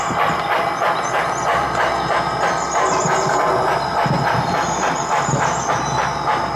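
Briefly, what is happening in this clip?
S-scale model steam locomotive's sound system chuffing in an even beat as it pulls freight cars along the layout.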